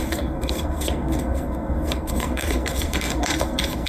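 A deck of tarot cards shuffled by hand: a fast, irregular run of soft card clicks and flicks.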